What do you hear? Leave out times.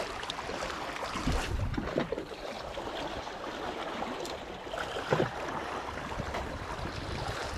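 Sea water washing and wind buffeting the microphone at a jetty, a steady rushing noise with several short louder swishes or splashes scattered through it.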